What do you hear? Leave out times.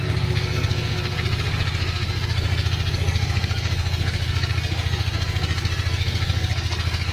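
Band sawmill driven by a Dong Feng engine, running steadily while the blade cuts through a large hardwood log.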